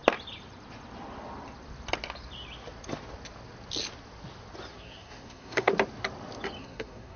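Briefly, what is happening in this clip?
Scattered metallic clicks and clinks of hand tools being handled, a small socket being picked out of a socket set.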